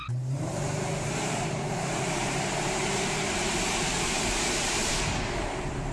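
Mercedes E55 AMG's supercharged 5.4-litre V8 heard from inside the cabin while driving at speed through a road tunnel: loud and steady engine and road noise. It cuts off abruptly near the end.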